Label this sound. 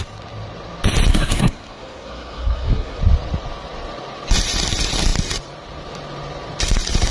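welding arc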